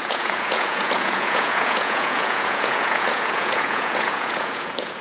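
Audience of delegates applauding in a large hall. The clapping swells in the first second and tapers off near the end.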